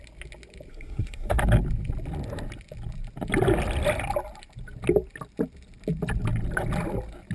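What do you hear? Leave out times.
Underwater water noise on a camera carried on a speargun.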